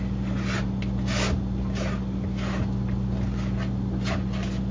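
Red spatula scraping a pale egg-and-cream mixture out of a plastic bowl as it pours into a pot, a soft stroke every half second or so. A steady low hum runs underneath.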